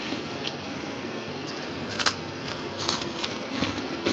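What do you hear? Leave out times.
Close-miked biting and chewing of a disk of fluffy freezer frost: irregular crisp crunches and crackles as bites break off and are chewed, over a faint steady high-pitched hum.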